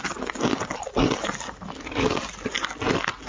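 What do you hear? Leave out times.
Powder-dusted refrozen ice chunks crunched and chewed close to a lapel mic: a rapid, crisp run of crunches that goes on without a break.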